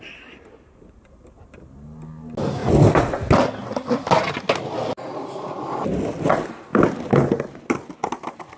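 Skateboard wheels rolling on pavement, with the deck clacking and scraping against a concrete ledge and the ground in a string of sharp knocks. The first couple of seconds are fairly quiet before the knocks begin.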